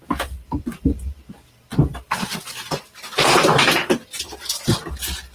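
Off-camera rummaging: scattered knocks and clicks of things being moved, with a louder clatter of stuff falling about three and a half seconds in.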